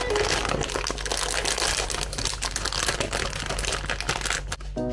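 Clear plastic bag with a paper liner crinkling and rustling as it is handled and tipped to slide a pastry out, stopping just before the end.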